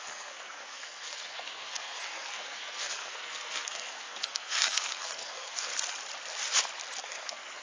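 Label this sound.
stream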